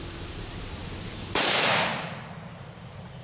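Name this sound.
rifle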